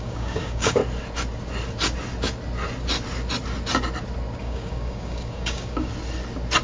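A kitchen knife drawn along the fold of a sheet of paper, slitting it apart: a run of irregular short, scratchy paper-slicing and rustling strokes.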